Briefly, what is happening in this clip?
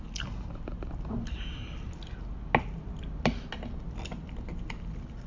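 A person slurping up instant noodles and chewing them, with several short slurps between stretches of chewing and a few sharp clicks.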